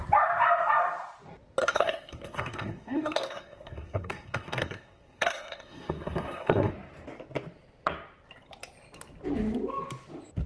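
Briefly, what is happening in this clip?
Ice cubes clinking in a glass and a plastic cold brew bottle being handled and poured over the ice, with many small clicks and knocks.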